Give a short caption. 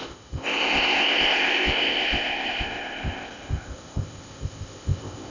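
A woman's slow, deep breathing.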